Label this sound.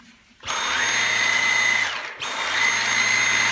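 vacuum cleaner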